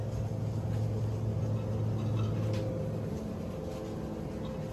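Grocery store ambience: a steady low hum, with a few faint clicks and handling noises.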